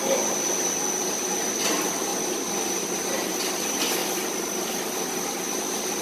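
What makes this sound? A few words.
machine hum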